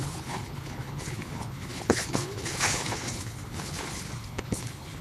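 Baby goat moving about on a fabric folding camp chair: rustling and scraping, with a few sharp clicks of hooves or the chair frame. Two brief soft vocal sounds come near the start and about two seconds in.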